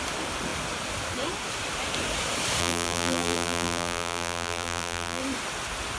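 Small waves breaking and washing up on a beach: a steady rush of surf.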